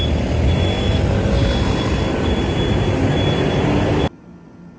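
City street traffic noise: a dense, loud rumble of passing vehicles, with a high beep that comes and goes. It cuts off suddenly about four seconds in.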